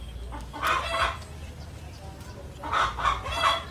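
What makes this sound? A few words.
chicken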